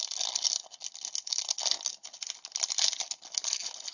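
Foil wrapper of a Pokémon trading card booster pack crinkling and tearing as it is worked open by hand, a busy crackle that swells and fades several times.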